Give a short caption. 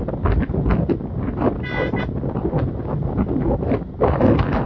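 Wind buffeting the microphone of a moving vehicle, with road and engine noise from the convoy and a few short car-horn toots.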